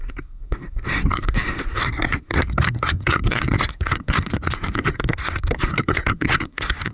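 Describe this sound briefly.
Handling noise on an action camera.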